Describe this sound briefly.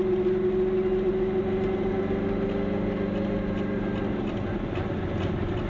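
Goggomobil's small two-stroke twin engine running as the car drives along.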